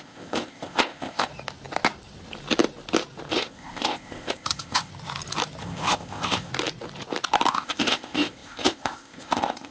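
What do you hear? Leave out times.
Repeated crisp bites into dry, crumbly, powdery 'cookie' blocks.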